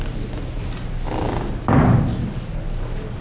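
A single heavy thud from a grand piano being moved and opened by hand, about one and a half seconds in, followed by a short low ring-out through the instrument's body.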